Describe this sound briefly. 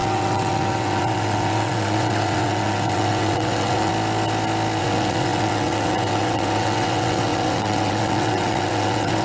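Vintage two-stroke outboard motor running steadily at speed, pushing a small boat.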